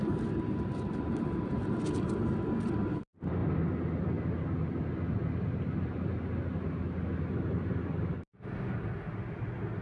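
Steady road and wind rumble inside a car cruising at highway speed. The rumble cuts out for an instant twice, about three seconds in and about eight seconds in.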